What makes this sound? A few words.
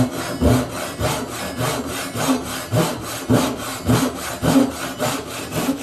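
hand saw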